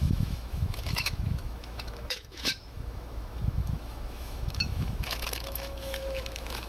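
Camping cookware being handled beside a gas stove: dull bumps, a few clinks and knocks of a cup and utensils, and two sharp clicks close together about two and a half seconds in.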